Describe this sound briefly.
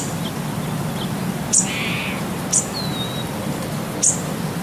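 Birdsong.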